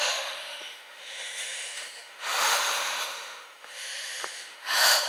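A hiker's heavy breathing, close to the microphone, while climbing a steep path: three loud breaths a couple of seconds apart.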